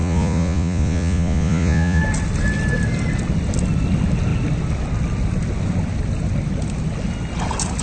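A weighted cast net is flung out and lands on a shallow river near the end, a spreading rush of splashing that is the loudest sound here. Before it there is only a low steady outdoor background with a few faint high chirps about two seconds in.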